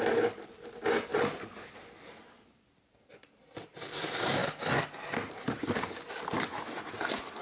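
Utility knife slitting packing tape on a cardboard box, with cardboard flaps scraping and rubbing in irregular scratchy strokes. There is a short break about two and a half seconds in.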